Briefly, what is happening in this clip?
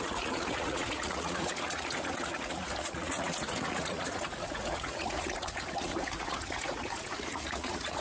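A packed crowd of feeding carp splashing and churning at the pond surface, with a constant crackle of slurps and splashes as their open mouths gulp at the water for food.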